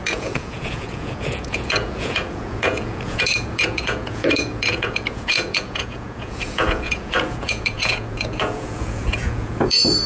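Steel hand tools and nuts clicking and clinking against metal as the kickstarter cover on a Harley-Davidson transmission is bolted up, in a quick irregular series. Near the end one metal tool is set down with a single ringing clink.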